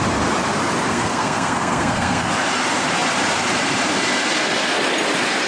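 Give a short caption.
Steady city road traffic noise, a continuous hiss of passing cars.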